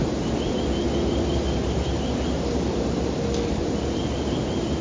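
Two faint, high, rapidly pulsed trills from a small animal: one of about two seconds, then a shorter one about three and a half seconds in, over a steady faint outdoor hiss.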